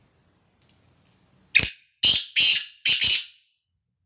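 Caged male black francolin calling: a loud, harsh phrase of five grating notes that begins almost two seconds in, one note, a short pause, then four in quick succession.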